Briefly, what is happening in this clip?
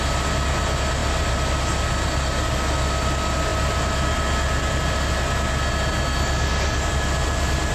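Helicopter cabin noise in steady flight: a loud low rotor drone with fine rapid pulsing, under several steady whining tones from the engine and transmission.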